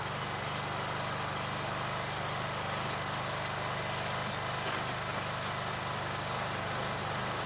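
Kohler Command 16.5 OHV engine on a riding lawn mower running steadily, just after starting. No throttle or governor linkage is hooked up, so it runs at whatever speed it settles at.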